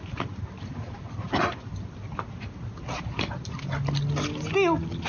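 Blue Great Dane puppy giving a short whimper near the end, with scattered light taps and one sharper knock about one and a half seconds in.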